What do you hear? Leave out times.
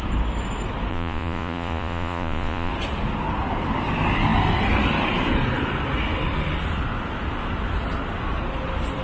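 City street traffic noise: a steady low rumble of engines and tyres.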